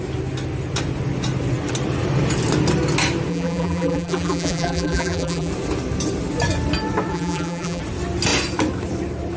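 Metal cooking utensils clinking and tapping against a flat-top steel griddle in scattered strikes, the loudest near the end, over a steady low hum.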